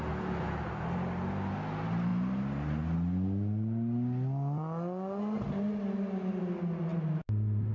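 2007 Lotus Exige S's supercharged four-cylinder engine through a loud non-stock exhaust, heard from outside as the car pulls away and accelerates, its pitch rising steadily for about five seconds and then easing down. Near the end it gives way to a steady engine note from inside the open cabin.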